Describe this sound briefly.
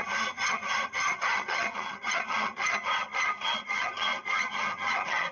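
Hand hacksaw cutting steel rebar clamped in a bench vise.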